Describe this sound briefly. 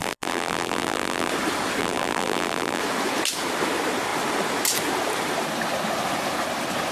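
River water rushing steadily over stones in a shallow rapid.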